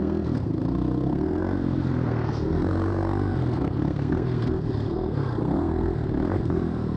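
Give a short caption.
Small pit-bike engine putting along at a low, even beat.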